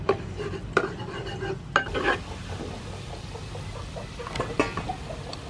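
Chopped garlic sizzling in hot soybean oil in a frying pan, with a metal spoon clinking and scraping several times as it is added and stirred.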